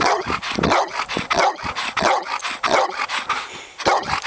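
A dark brown Labrador-type dog barking over and over, about one bark every two-thirds of a second.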